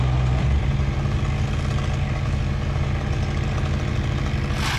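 An engine running steadily at idle, with a short hiss about five seconds in.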